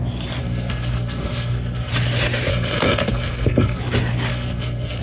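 Light clicks and knocks of handling on a craft table as a bubble-popping pin is put down and a resin cup is picked up, the sharpest knock about two and a half seconds in, over a steady low hum.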